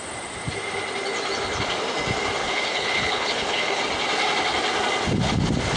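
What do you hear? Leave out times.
Rail-wheeled golf cart approaching along the track and over a bridge: a steady motor hum and whine growing louder as it nears, with irregular knocks from the wheels on the rails.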